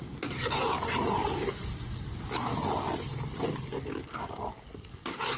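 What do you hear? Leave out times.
A long metal ladle stirring a thick mayonnaise-and-vegetable mixture in a large metal cooking pot, with wet stirring sounds and repeated sharp knocks and scrapes of the ladle against the pot's sides. The food sizzles in the hot pot underneath.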